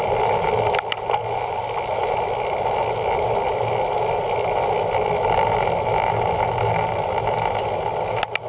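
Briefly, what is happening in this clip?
Steady, muffled rush of wind and road noise on a riding cyclist's camera.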